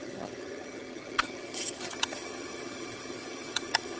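A steady low hum with a few faint, short clicks and a brief soft rustle, likely small handling noises on the workbench.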